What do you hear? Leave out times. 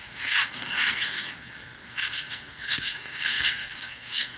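1990 Fleer basketball trading cards being handled and slid past one another by hand.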